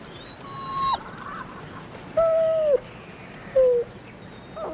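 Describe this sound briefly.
A puppy whining.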